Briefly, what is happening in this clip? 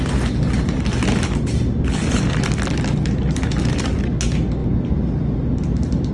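Parchment paper crinkling and rustling quietly as it is peeled off a baked sponge cake.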